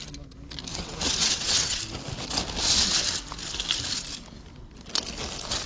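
Thin plastic carrier bag crinkling and rustling as hands rummage through it, with small hard plastic toys clicking against each other inside. The rustling comes in irregular swells, loudest about one and two and a half seconds in.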